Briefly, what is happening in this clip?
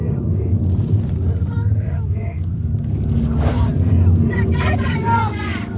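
Low engine and road rumble from inside a moving car, growing steadily louder, with brief muffled voices over it, heard through a phone recording.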